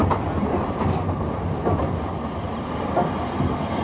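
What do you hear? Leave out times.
LMS Fairburn 2-6-4 tank steam locomotive moving over pointwork, with a string of clanks and clicks from its wheels on the rail joints.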